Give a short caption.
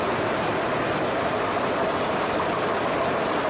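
A 23,000-cans-per-hour canning line running: a steady, loud clatter of aluminium cans jostling along conveyors, mixed with continuous machinery noise.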